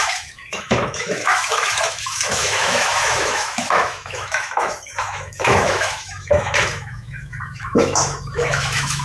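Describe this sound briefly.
Hand washing with water: splashing and pouring from a plastic dipper into plastic basins, with knocks of plastic bowls and a wooden chopping board on concrete.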